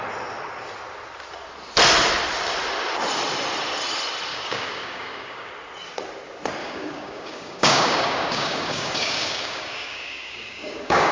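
Loaded Olympic barbell with bumper plates dropped onto the lifting platform, three loud slams a few seconds apart, each followed by a long echoing fade, with a few lighter knocks in between.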